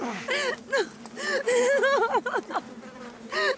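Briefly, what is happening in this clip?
A woman sobbing and whimpering in short, high-pitched, wavering cries, with sharp gasping breaths between them.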